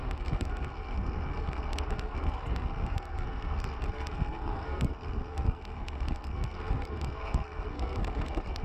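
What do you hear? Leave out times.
Wind buffeting the microphone of an on-board camera on a fixed-gear racing bicycle at race speed, a steady heavy rumble, mixed with tyre and chain noise and frequent sharp clicks and rattles.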